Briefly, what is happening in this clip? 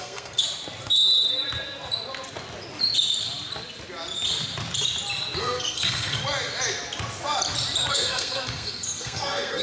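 Basketballs bouncing on a hardwood court amid players and spectators talking and shouting in a large gym hall.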